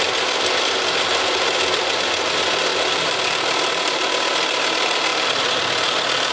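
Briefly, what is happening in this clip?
Mill-drill running with an end mill in a Jacobs chuck cutting into a plastic block, a steady machining whine with continuous cutting noise.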